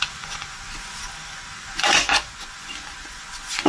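Wooden stick knocking against the piston and connecting rod as the number 3 piston is driven out of the BMW N55 block's bore: a short cluster of sharp knocks about two seconds in, and a single smaller knock near the end.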